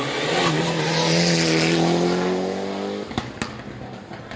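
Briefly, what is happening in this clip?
Race car engine accelerating hard uphill.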